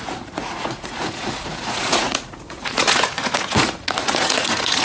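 Gift wrapping crinkling and rustling as a parcel is unwrapped by hand: irregular crackles, sparse at first and denser and louder from about two and a half seconds in.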